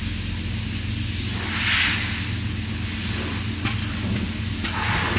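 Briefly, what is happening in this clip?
Automated assembly machine running: a steady low hum and a high whine, with repeated short hisses of compressed air from its pneumatic valves and cylinders. Past the two-thirds mark the hisses and clicks come quickly and close together, and it gets louder.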